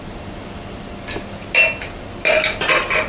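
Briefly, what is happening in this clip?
A metal ladle clinking against a pot, with glass jars and lids clinking while jars are filled with jam and capped.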